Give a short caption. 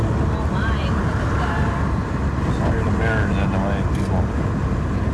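Steady low rumble of a semi truck's diesel engine and tyres, heard inside the cab while it drives down the highway.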